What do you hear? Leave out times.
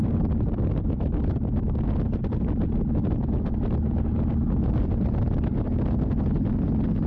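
Motorcycle engine running at a steady cruise under wind rushing over the microphone.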